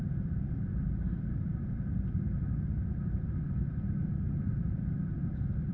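Airbus A319 jet cabin noise while taxiing: a steady low rumble from the engines and airflow, with a faint steady whine above it. A voice begins just at the end.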